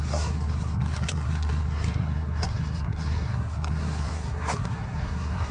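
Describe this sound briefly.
A steady low rumble that starts suddenly, with scattered clicks and scrapes from the compression straps and buckles of a canvas tent's carrying bag being handled.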